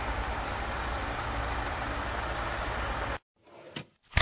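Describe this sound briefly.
A heavy truck's engine running steadily with a deep rumble.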